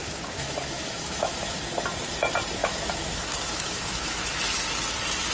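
Vegetables sizzling in a wok as spinach is scraped in from a glass dish with a wooden spoon. A few sharp knocks of the spoon against the dish and wok come between about one and two and a half seconds in. The sizzle grows a little louder near the end.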